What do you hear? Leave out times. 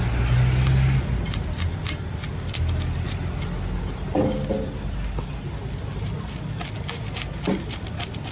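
A cleaver blade scraping the scales off a whole fish on a wooden chopping board.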